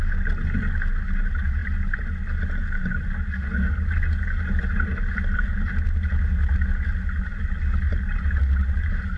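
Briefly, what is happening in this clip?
Small sailboat under way: wind buffeting the microphone in a steady, fluctuating rumble, with water rushing past the hull as a steady hiss.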